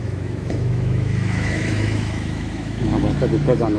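A motor vehicle engine running steadily close by, louder from about a second in, with a person's voice near the end.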